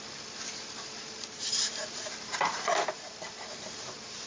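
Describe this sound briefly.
Irregular light clicks, taps and short scrapes as the breaker panel's cover pieces are handled and trimmed, with brief pauses between.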